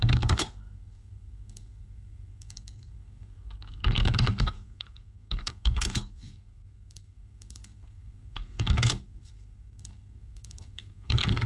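Typing on a computer keyboard in about five short bursts of keystrokes with pauses between them, as input names are typed in.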